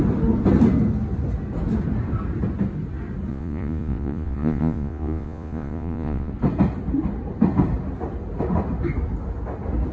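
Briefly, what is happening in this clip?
Nankai electric train heard from inside the carriage while running: a steady low rumble of wheels on rail, with irregular clacks as the wheels cross rail joints.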